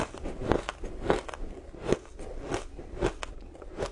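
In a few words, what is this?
ice chewing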